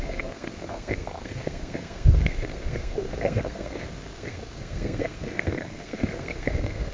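Footsteps and rustling as someone walks through dry scrub, with small scattered clicks and a dull low bump about two seconds in.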